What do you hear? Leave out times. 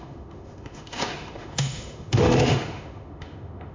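Kitchen handling noises: scattered clicks, knocks and rustling as a plastic bag of marinated chicken wings is handled.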